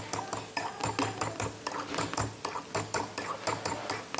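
A stirring utensil clicking against a glass mixing bowl about four to five times a second as whipped egg batter is stirred by hand.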